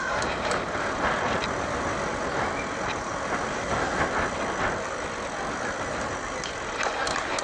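Steady rushing noise of a bicycle ride: wind on the microphone and tyres rolling on tarmac, with a few sharp clicks near the end.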